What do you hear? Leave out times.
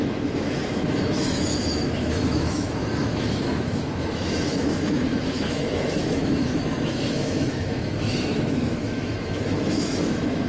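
Double-stack intermodal container well cars rolling past: a steady rumble of steel wheels on rail, with wheel clatter and brief high-pitched wheel squeals scattered throughout.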